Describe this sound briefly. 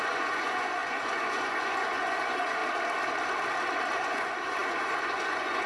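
Stadium crowd applauding, a steady, unbroken sound of thousands of hands clapping that runs on without a break.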